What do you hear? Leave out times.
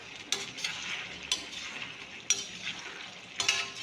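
Metal spatula stirring and scraping cauliflower-and-potato sabzi (gobhi aloo) in an iron kadhai, many short scrapes and clinks over the sizzle of the food frying.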